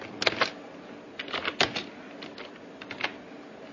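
Computer keyboard typing: a few short clusters of keystrokes with pauses between them.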